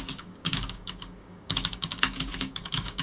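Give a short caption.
Typing on a computer keyboard: quick runs of key clicks.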